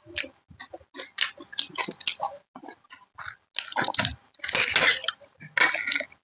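A person chewing and crunching food, with scattered small mouth clicks and a louder crunching bite about five seconds in.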